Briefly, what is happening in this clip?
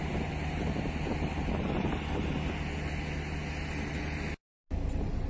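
Steady low drone of a car ferry's diesel engines, heard on the open upper deck.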